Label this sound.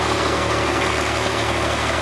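loader engine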